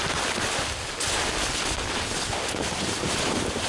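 Wind noise with soft rustling of clothing and a few faint crunches as someone moves in snow.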